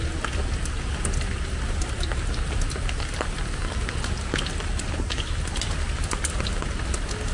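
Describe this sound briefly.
Heavy rain falling steadily, with many individual drops tapping sharply and irregularly close by.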